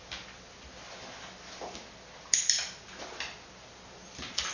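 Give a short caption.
Scattered light taps and scrapes as a dog noses and paws cardboard egg cartons on a vinyl floor.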